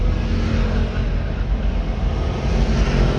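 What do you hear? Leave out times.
Steady low rumble of a car, heard inside its cabin.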